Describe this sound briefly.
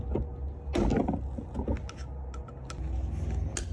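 Pliers and a metal battery terminal clamp being handled.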